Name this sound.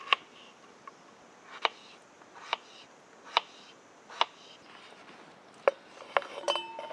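knife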